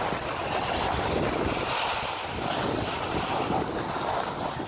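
Steady rushing and scraping of skis gliding over packed snow, mixed with wind on the microphone while skiing.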